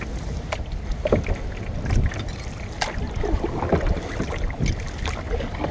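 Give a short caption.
Canoe being paddled: the paddle dips and splashes in the water in irregular strokes, with small knocks, over a low rumble of wind on the microphone.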